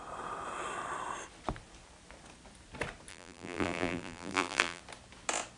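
A steady hiss that stops suddenly a little under one and a half seconds in, then a knife cutting into a yellow squash: a few clicks, then several short scraping strokes with sharp clicks in the second half.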